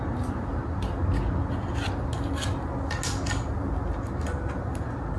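Plastic Rummikub tiles being moved by hand on a tabletop, sliding and clicking against the table and each other in a scatter of short sharp clicks. The sharpest clicks come just past two and a half seconds in and near the end.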